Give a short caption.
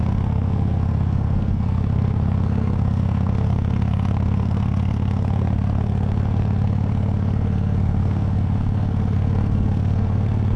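Harley-Davidson Breakout's V-twin engine running steadily.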